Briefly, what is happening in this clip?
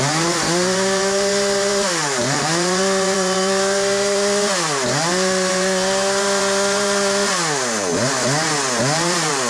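Craftsman 36cc Poulan-built two-stroke chainsaw engine revving up and down again and again.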